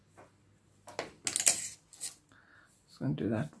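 A woman speaking a few words near the end, after short rustling noises about a second in.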